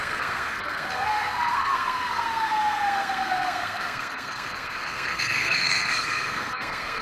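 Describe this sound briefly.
Motorcycle riding on a wet road in traffic: steady engine, wind and tyre noise.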